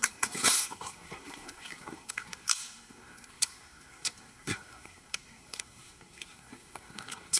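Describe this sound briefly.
Cooked crab shells cracked and picked apart by hand, with chewing.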